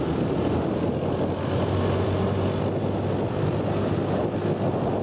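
A vehicle engine running steadily under heavy wind noise on the microphone.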